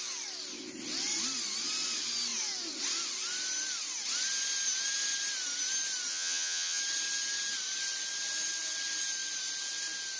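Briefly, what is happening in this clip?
Corded electric hand drill boring through a wooden knife-handle block: the motor whine rises each time the trigger is squeezed.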